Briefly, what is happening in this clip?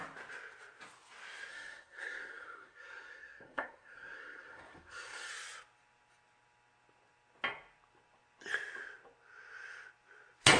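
Ball peen hammer striking a steel socket used as a driver to tap a trailing-arm bearing down into its bore: sharp metallic blows, single or in pairs, at an uneven pace with short pauses between.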